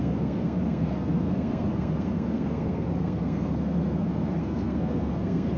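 Steady low drone of an airliner's cabin noise heard from inside the passenger cabin, with no change in level.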